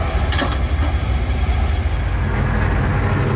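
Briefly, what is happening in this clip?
Fuchs 301 cable excavator's engine running steadily while the machine digs sand and dumps its bucket.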